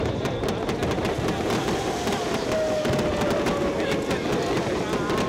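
Fireworks display: aerial shells bursting in rapid succession, a loud continuous barrage of bangs and crackles. A long tone falls slightly in pitch from about two seconds in.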